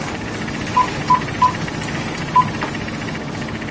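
Mobile phone keypad beeping as its keys are pressed: four short beeps, three in quick succession about a second in and a fourth a second later.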